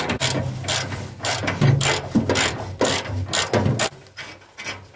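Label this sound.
ratchet wrench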